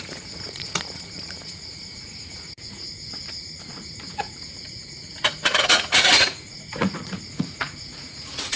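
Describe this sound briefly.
Metal ladle clinking and scraping against an aluminium cooking pot as fish soup is stirred and ladled into a clay pot, in scattered short clatters. Under them, crickets chirp steadily.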